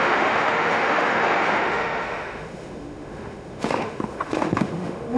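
Crowd applause on a tennis court fading out over the first half, then, after a short lull, a point begins: about four sharp tennis ball impacts, starting with the serve. A short pitched vocal sound, likely a player's grunt, comes with the last stroke near the end.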